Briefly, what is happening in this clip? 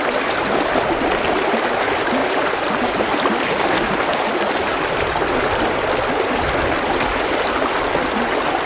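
Small creek flowing over shallow riffles.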